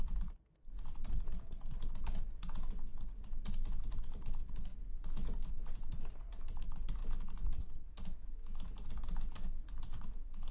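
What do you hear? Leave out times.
Rapid typing on a computer keyboard.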